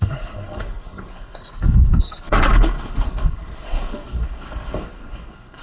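Handling noises from a heavy bag of cat litter being carried off, with a dull thump about one and a half seconds in and a sharp knock just after it, the loudest sound.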